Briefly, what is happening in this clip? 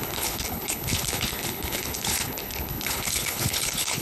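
Plastic packaging crinkling as it is handled: the clear wrap on a diamond painting kit and a small plastic packet of drills.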